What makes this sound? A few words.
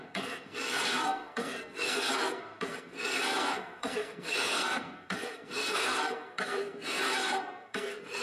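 metal file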